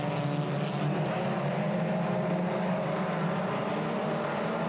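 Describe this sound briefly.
A pack of four-cylinder dirt-track race cars running together, many engine notes overlapping in a loud, steady sound.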